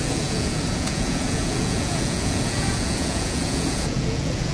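Potato fries deep-frying in a large wok of hot oil, a steady sizzle, over a low rumble of street traffic.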